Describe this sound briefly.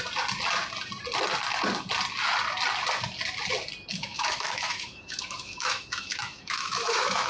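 Plastic snack packets crinkling and rustling in irregular bursts as they are taken from the shelf and handled.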